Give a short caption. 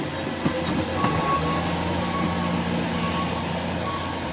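Skid-steer loader engine running steadily under load while grading dirt.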